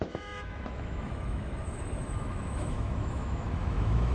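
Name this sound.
bus engine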